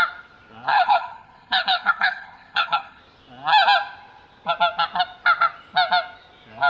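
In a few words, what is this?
goose call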